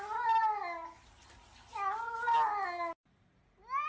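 Cats meowing. Two long, drawn-out meows bend up and down in pitch. After a brief break about three seconds in, another cat starts a rising meow.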